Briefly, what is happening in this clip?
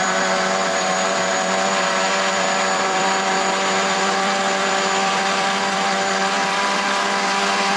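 Countertop blender running steadily, puréeing a thick mix of tofu and edamame into a smooth paste.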